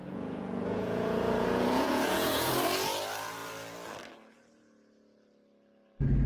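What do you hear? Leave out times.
Twin-turbocharged 2019 Ford Mustang GT's 5.0 Coyote V8 with Corsa Xtreme exhaust accelerating hard at full throttle.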